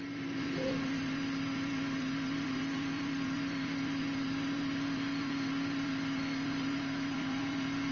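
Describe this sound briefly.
CNC router spindle running with a small end mill cutting into a brass plate: a steady spindle whine.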